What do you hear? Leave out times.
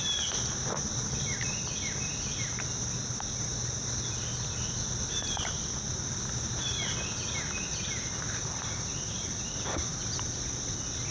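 Steady high-pitched drone of a chorus of insects such as crickets, with scattered short chirps and a few sharp clicks or knocks.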